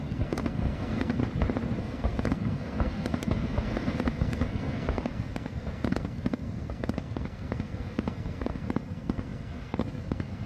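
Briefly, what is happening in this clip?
Fireworks display: a rapid, continuous run of bangs and crackles over a steady low rumble.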